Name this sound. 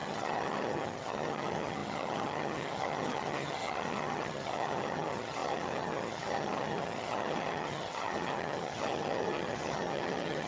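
freight train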